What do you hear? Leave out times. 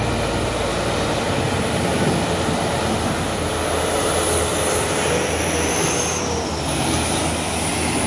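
Diesel engine of a Mercedes-Benz Axor cargo truck running steadily under load as the truck pulls slowly up the hill and past, with a deep, even hum throughout.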